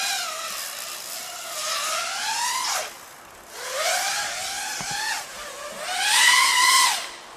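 FPV quadcopter's brushless motors and propellers whining, the pitch rising and falling with the throttle. The throttle is cut sharply about two and a half seconds in and again near the end.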